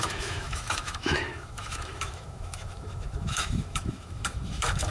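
Light, scattered clicks and scrapes of a plastic zip tie being threaded and pulled through a plastic RV vent cover and its metal-mesh insect screen.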